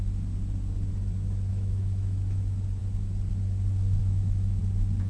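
Elevator running mid-travel: a steady low hum from the drive and the moving car, growing slightly louder in the second half.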